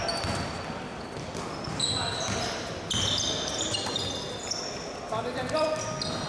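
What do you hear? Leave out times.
Basketball game on a hardwood court: many short, high rubber sneaker squeaks on the floor and the knock of the ball bouncing, all echoing in a large hall.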